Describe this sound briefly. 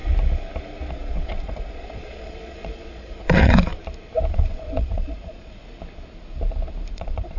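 Dull knocks and scrapes picked up underwater as the camera bumps along a sunken boat's hull.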